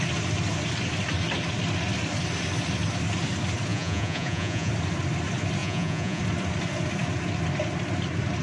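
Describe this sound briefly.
Gas stove burner flame burning steadily.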